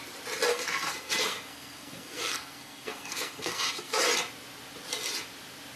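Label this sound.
scraping tool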